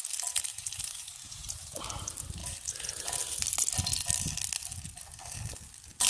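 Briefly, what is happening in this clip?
Hot oil sizzling and crackling as breaded fish fries in a pan, a fine steady spatter of pops.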